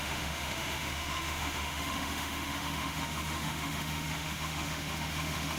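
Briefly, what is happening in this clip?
Tractor engine running steadily, driving a PTO-shaft irrigation water pump.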